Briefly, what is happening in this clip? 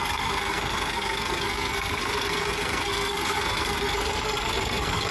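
A bulldozer's heavy diesel engine running continuously at work, its level swelling and easing.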